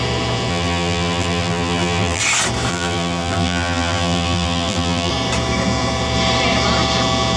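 A 1959 Philco tube AM radio's speaker gives a steady hum and faint static while its dial is tuned between stations. About two and a half seconds in there is a short, loud burst of static.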